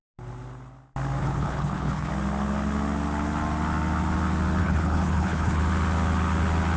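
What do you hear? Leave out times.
Airboat engine and propeller running steadily.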